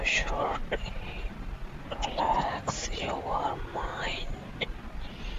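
A person whispering, breathy and without voiced tone, with short hissing s-like sounds now and then.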